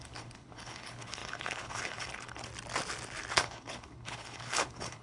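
Clear plastic packaging bag being pulled open and handled, crinkling throughout, with a few sharper crackles, the loudest a little past the middle.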